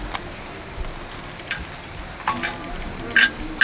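A few short scrapes and clicks as a snakehead fish is scaled and cut on a boti blade. The two loudest strokes come near the end, about half a second apart.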